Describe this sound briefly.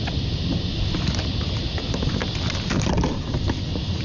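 Clicks and knocks of a collapsible hoop crab net's metal rings and frame being handled and lifted against a kayak.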